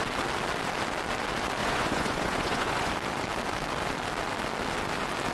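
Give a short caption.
Steady rain falling on a clear plastic umbrella canopy: a dense, even hiss of many drops with no let-up.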